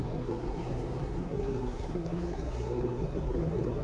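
Steady running noise of a moving car heard from inside the cabin: engine hum and tyre noise on the road, even throughout.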